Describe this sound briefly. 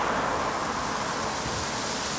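Aquarama Stargate S111 R portal car wash spraying a car with water jets as its gantry travels along it.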